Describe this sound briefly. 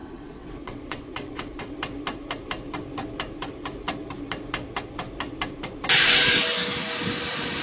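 Workshop sounds in quick succession: two stretches of crackling hiss.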